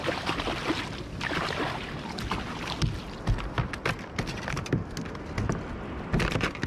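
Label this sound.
fish splashing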